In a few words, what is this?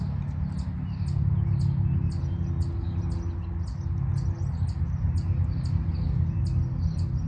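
wind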